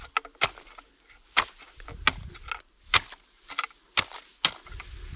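Thin ice snapping and cracking as a trekking pole tip jabs at it: a rapid, irregular series of sharp cracks and taps, about fifteen in all.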